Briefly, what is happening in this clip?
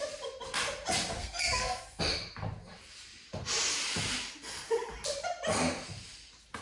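Muffled laughter and snorting held back behind mouths full of water, with heavy breathing and the sharp slap of a flour tortilla against a face among them.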